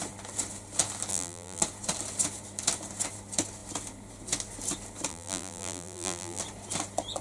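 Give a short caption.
Rock pigeons pecking and stepping about on the floor.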